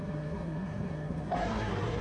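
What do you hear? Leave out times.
Steady sound of vehicle engines idling, in three stretches split by abrupt cuts.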